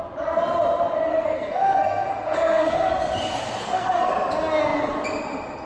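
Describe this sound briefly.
Badminton doubles rally in a large indoor hall: repeated sharp smacks of rackets on the shuttlecock and players' footsteps on the court, with voices talking and calling out.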